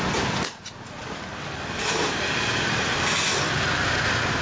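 Street traffic noise that grows louder as a vehicle passes, with a sharp click about two-thirds of a second in.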